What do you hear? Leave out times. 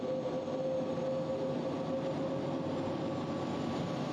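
SNCF gas-turbine trainset running under power with a steady turbine whine over a loud rushing roar as it pulls out.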